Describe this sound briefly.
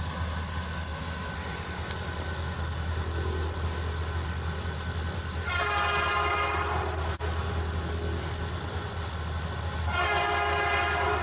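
Insects chirping in a steady fast pulse throughout.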